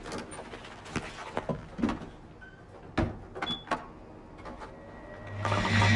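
Soft scattered clicks and knocks of a photocopier being worked, its lid handled. Near the end a low, eerie hum with a high ringing tone swells in and holds.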